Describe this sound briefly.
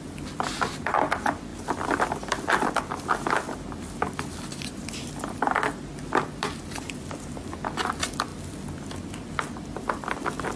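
Wooden chopsticks clicking against a plastic noodle tray as they stir and lift instant yakisoba noodles, with scattered light rustles.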